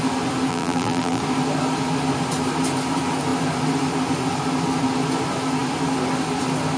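Steady room tone: an even hum and hiss with a constant low tone, like a fan or other appliance running.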